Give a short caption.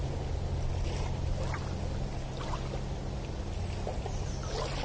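Small waves lapping quietly on a pebbly lake shore.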